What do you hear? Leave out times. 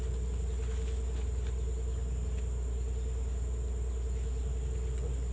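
Steady insect chorus: a continuous high-pitched whine with a lower steady buzz beneath it, over a constant low rumble.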